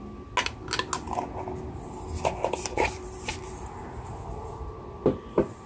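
Small glass jars and a metal screw-on lid being handled: a scatter of light clicks and knocks in the first half, then two sharper knocks close together near the end, as the jars are closed and set down.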